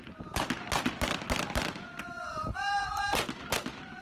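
A group of men chanting in unison, broken by loud, sharp cracks at uneven intervals, most of them in the first two seconds.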